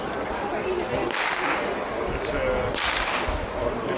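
Two blank-pistol shots about a second and a half apart, sharp cracks with a short echo, of the kind fired to test a dog's gun-sureness during heelwork.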